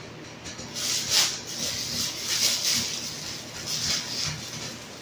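Clear plastic packaging bag crinkling and rustling in several short bursts as it is handled and opened, over a steady low background hum.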